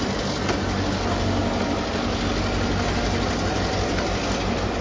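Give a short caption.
Former Coaster F40PHM-2C diesel-electric locomotive 2103 running with its train: a steady low diesel engine drone under rolling rail noise.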